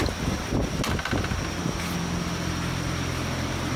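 Clacks and knocks from a metal toolbox being handled, the loudest about a second in, with a quick rattle of ticks after it, over a steady low hum.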